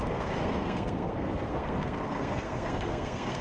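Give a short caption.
Wind rushing over the camera microphone on a mountain-bike descent, with a steady rumble of riding noise and frequent small clicks and rattles from the bike on rough trail.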